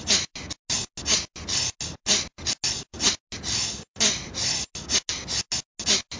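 A person's rapid, forceful breathing, about three sharp puffs of breath a second, in a yoga pranayama breathing exercise.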